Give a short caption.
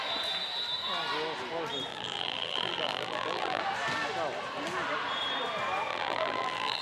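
Indoor volleyball play in a large, echoing gym.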